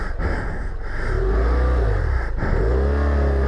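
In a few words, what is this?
motorcycle engine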